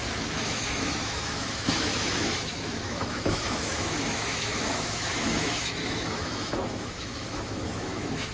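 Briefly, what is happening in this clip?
Carpet-cleaning extraction wand running on the carpet: a steady rushing hiss of spray and vacuum suction as it pulls water back out of the pile, dropping briefly a few times between strokes.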